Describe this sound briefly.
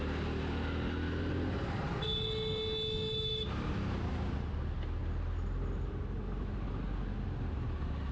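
Hero Splendor Plus motorcycle's small single-cylinder four-stroke engine running while riding in dense traffic, with traffic noise around it.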